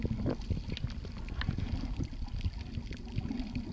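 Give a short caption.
Water heard from a camera held underwater: an irregular muffled gurgling and sloshing, with many scattered sharp clicks and crackles.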